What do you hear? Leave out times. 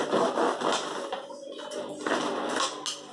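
Serrated bread knife sawing through the crust and crumb of a homemade loaf.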